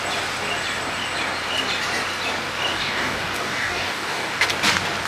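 Steady outdoor background noise with a few short, high bird chirps, and a couple of brief clicks near the end.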